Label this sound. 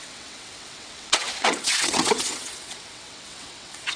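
knife cutting plastic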